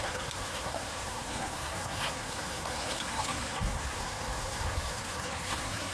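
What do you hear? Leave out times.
Soft ocean waves lapping and trickling among seaweed-covered shoreline rocks.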